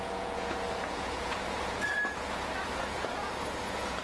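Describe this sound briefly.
Steady running of a fire engine's motor and water pump, a constant low hum with a few held whining tones that drop in and out, under a continuous hiss of water and steam from the fire being hosed down.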